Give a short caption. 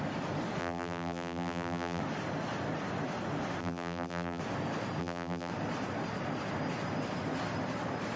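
High-speed four-colour printer slotter die cutter with waste removal running, a loud steady mechanical clatter with a faint high whine that wavers in pitch.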